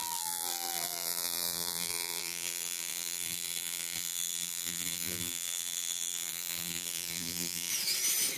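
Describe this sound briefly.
Angle grinder spinning a red cup brush against a rusty cast-iron machine base, its motor whine wavering up and down in pitch.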